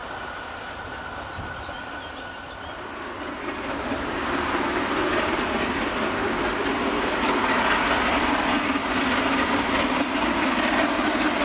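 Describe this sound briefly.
Ex-GNR(I) V class three-cylinder compound 4-4-0 steam locomotive No. 85 'Merlin' approaching and passing at speed with its train.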